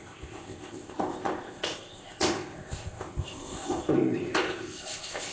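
Chalk on a chalkboard: a string of irregular sharp taps and short scrapes as words are written and underlined, with a short low hum about four seconds in.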